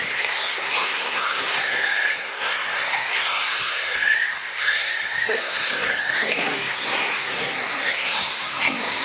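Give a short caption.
Several radio-controlled UTVs racing, their electric motors making overlapping high whines that rise and fall over and over as they speed up and slow down. Short tyre squeals and knocks come from the tyres on the smooth concrete floor.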